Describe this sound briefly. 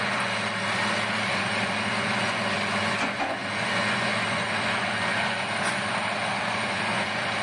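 Heavy machine engine running at a steady speed.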